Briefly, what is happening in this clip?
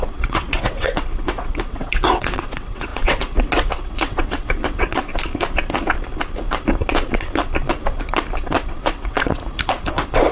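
Close-miked chewing of a crisp-shelled ice cream bar: a rapid run of crackling, crunching clicks as the frozen coating breaks up in the mouth.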